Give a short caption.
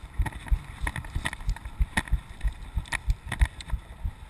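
Mountain bike ridden over a dirt trail, picked up by a chest-mounted GoPro.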